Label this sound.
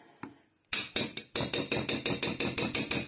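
bowl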